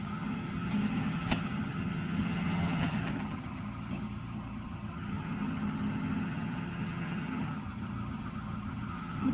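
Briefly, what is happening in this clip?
Mitsubishi Pajero TR4's four-cylinder engine running at low revs as the lifted SUV crawls up through deep erosion ruts.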